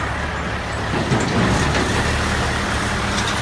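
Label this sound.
dump truck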